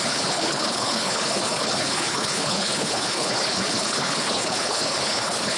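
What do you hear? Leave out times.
Thawing mountain stream running and splashing over rocks beneath ledges of ice, a steady rush of water.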